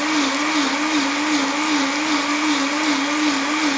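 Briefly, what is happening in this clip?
Countertop blender motor blending pine needles in hot water.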